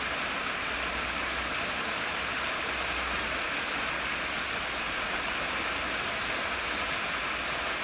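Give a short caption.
Rippling running water, a steady, unbroken rush and babble of flowing water.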